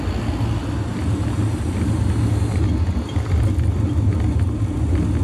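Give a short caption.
Steady wind and road noise on the microphone of a camera mounted on a moving road bike, mostly a low rumble.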